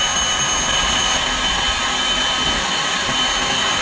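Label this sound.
heat gun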